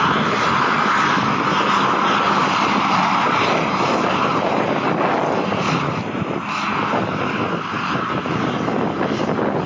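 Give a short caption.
Claas Jaguar 870 self-propelled forage harvester working under load, chopping grass and blowing it into a trailer, with the hauling tractor running alongside.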